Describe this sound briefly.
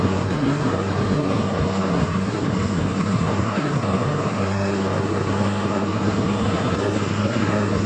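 Bus engine and road noise heard from inside the cabin while cruising on a highway, a steady drone.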